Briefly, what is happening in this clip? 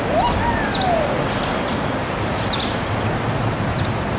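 Outdoor ambience: many short, high bird chirps repeating throughout over a steady low rumble.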